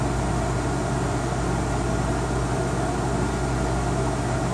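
Cooling fans of a newly built desktop PC running steadily during its first power-up, an even whir with a low hum and a faint steady tone.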